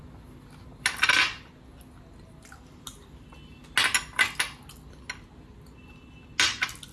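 Small glass bowls and a steel plate clinking as they are handled: a brief scrape about a second in, a quick run of sharp clinks a little past halfway, and one more clink with a short ring near the end.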